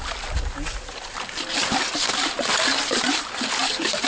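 Water splashing and sloshing as a PVC intake pipe is dipped and drawn through river water to fill it, with irregular splashes throughout.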